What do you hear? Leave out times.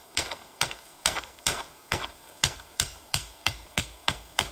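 Hatchet poll hammering wooden tent stakes into the forest floor. First come a few spaced blows with a dull thud.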